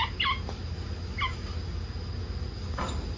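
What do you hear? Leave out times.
A guinea pig wheeking: four short squeaks, each rising in pitch, in quick succession. A few higher squeaks that fall in pitch follow, over a faint steady high whine.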